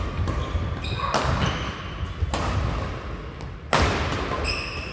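Badminton doubles rally: rackets striking the shuttlecock about four times, a second or so apart, with the hardest hit just before four seconds in, each hit echoing in the hall. Court shoes squeak on the floor between shots.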